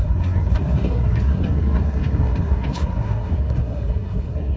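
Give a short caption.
Tractor-trailer truck running down the road, heard from inside the cab: a steady low drone of engine and road noise with a few faint ticks and rattles.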